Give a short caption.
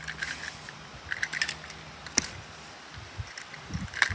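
Small toy cars handled by hand: scattered clicks, taps and short rustles as they are picked up, turned over and set down, over a steady low hum.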